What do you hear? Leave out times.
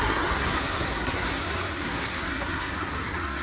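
Street traffic: a passing vehicle swells and fades over a steady low rumble.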